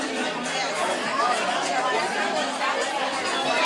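Crowd chatter: many people talking at once in a packed room, a steady hubbub of overlapping voices with no single voice standing out.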